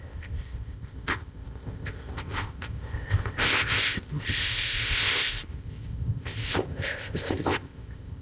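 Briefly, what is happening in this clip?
Glossy paper and card inserts of a vinyl record being handled.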